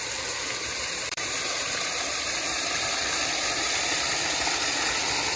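Water of a small creek running, a steady rushing that drops away near the end.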